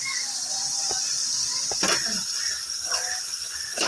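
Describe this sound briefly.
Chopped spinach and potato sizzling in an aluminium pot over a gas burner while a metal spoon stirs.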